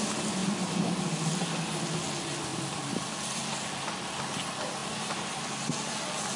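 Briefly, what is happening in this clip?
Wooden ship's launching cradle sliding down the slipway rails.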